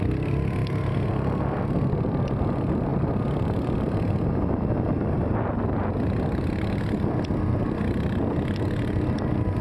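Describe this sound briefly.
ATV engine running as the quad rides over snow, its pitch rising and falling with the throttle.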